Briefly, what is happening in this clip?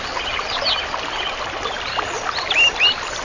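Shallow stream babbling steadily, with small songbirds twittering over it in quick, high chirps.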